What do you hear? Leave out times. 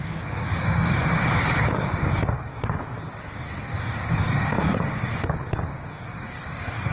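Aerial fireworks shells bursting one after another: a long, irregular run of booms, at times several close together, over a continuous low rumble between bursts.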